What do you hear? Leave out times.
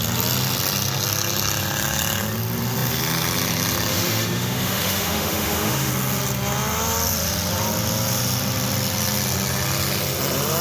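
Engines of several demolition-derby SUVs and small trucks running and revving at once, pitch rising and falling in overlapping sweeps over a steady low drone, with a few brief impacts from the cars ramming each other.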